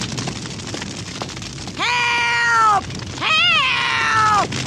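An elderly woman's voice cries out twice, two long high-pitched calls for help about a second apart, each falling away at the end.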